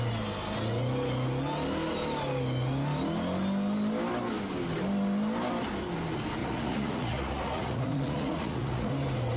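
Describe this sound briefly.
Ford Escort Mk1 rally car's engine heard from inside the cockpit, revving up and falling back over and over as the car accelerates, lifts off and shifts through the corners.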